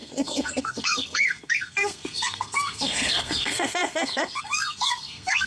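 Maltipoo puppies yipping and squealing while they play-wrestle: a rapid, busy run of short high-pitched yips from several puppies at once.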